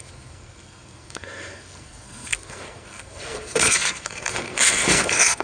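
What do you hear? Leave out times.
Scattered crunching and rustling from someone moving with a handheld camera.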